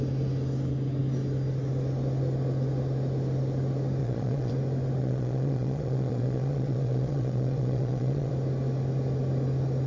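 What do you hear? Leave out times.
Steady low drone of engine and air-system noise heard inside the cockpit of a U-2 in high-altitude flight.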